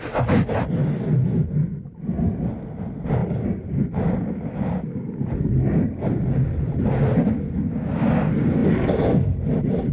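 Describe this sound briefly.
Shallow seawater surging and churning over a sandy bottom, heard close to the camera as an irregular rumbling wash with crackling hiss.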